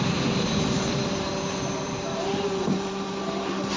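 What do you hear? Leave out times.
Cabin sound of a BKM 321 trolleybus under way.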